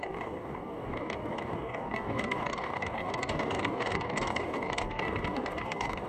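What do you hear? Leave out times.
Mountain bike rolling across a bridge deck of steel track strips over timber planks: steady tyre and road noise with constant small clicks and rattles.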